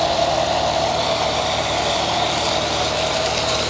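Self-service car wash foam lance spraying a van, with the wash bay's high-pressure pump running: a steady hiss over a constant hum.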